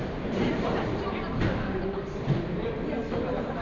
Airport Marrakesch-Menara - security zone
security zone, before the checks
(Sony D50, OKM2)
1 March 2014, 10:55